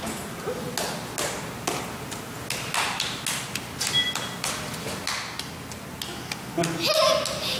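A child's hand claps, single and scattered at uneven intervals. A voice comes in near the end.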